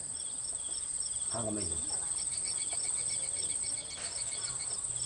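Crickets and other night insects chirping: a continuous high trill with a second, rhythmic pulsing chirp beneath it.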